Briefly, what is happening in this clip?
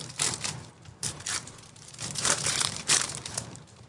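2024 Topps Chrome Baseball card pack wrappers being torn open and crinkled, in a run of short rustling bursts with brief pauses between them.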